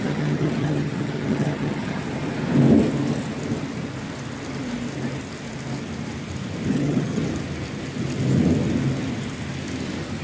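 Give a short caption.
Thunder rumbling again and again over steady rain.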